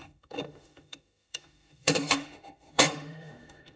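Metal tool clicking and clinking against the steel knife and cutterhead of a DeWalt DW734 thickness planer as the knife is worked loose. A handful of separate clicks, with two louder clinks about two seconds in and the loudest, ringing clink about three seconds in.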